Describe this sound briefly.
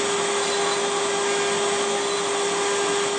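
Wood router spindle on a DIY CNC router running steadily with a constant whine while it carves a relief into a wooden board with a 1/8 inch bit, over a steady hiss of air through the dust-collection hose.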